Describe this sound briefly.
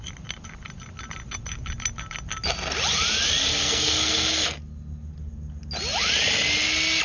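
Power drill boring a spade bit through an HDPE cutting board.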